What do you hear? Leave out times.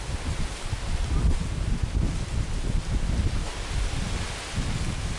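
Strong wind blowing through fan palms, their dry fronds rustling in a steady hiss, with gusts rumbling on the microphone and rising and falling in strength.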